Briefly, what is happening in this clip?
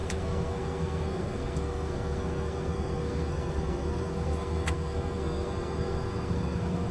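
Citation business jet's turbofan engine running during an engine start, heard inside the cockpit: a steady whine of several tones over a low rumble.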